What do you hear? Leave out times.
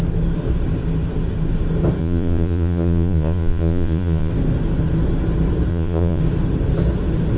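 Cab interior of an NS Mat '64 electric multiple unit under way: a steady rumble of wheels on rail and running gear with a low hum.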